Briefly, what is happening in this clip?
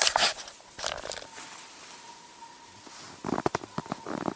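Close movement noise from the person filming.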